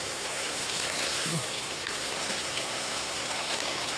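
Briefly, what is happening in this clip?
Shallow floodwater running over gravel and stones, a steady faint trickling, with a few small clicks and splashes.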